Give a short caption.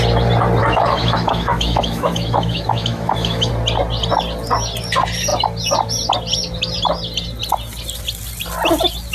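A newly hatched chick peeping rapidly and repeatedly in high, short notes, with a hen's low clucks among them.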